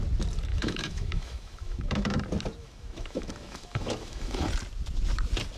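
Wind rumbling on the microphone, with scattered knocks and clunks of people moving and handling gear in a fishing boat; the camera is grabbed and jostled near the end.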